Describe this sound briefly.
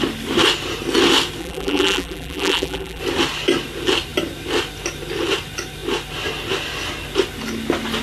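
A person chewing a mouthful of Pringles crisps close to the microphone.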